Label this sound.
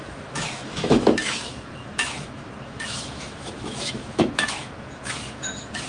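wok spatula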